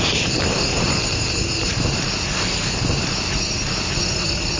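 Nighttime insect chorus: several insects singing at once in a steady, high-pitched drone, with a few faint ticks.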